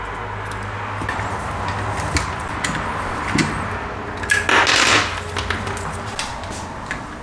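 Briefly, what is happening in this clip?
Clinks, clicks and scraping of a hex key, a metal bolt and nut and hard plastic parts as a 3D-printed mount is fitted to an LED headlight by hand on a wooden table.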